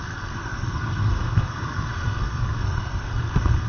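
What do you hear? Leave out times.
Wind rumbling on the microphone over moving harbour water.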